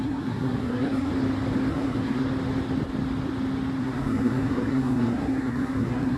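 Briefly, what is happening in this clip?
Diesel engines of concrete pump and mixer trucks running steadily: a constant drone with one strong held tone over a low rumble.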